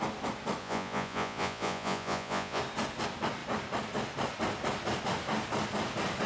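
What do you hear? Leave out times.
Reading T-1 4-8-4 steam locomotive No. 2102 working hard, its stack talk a rapid, even run of exhaust chuffs.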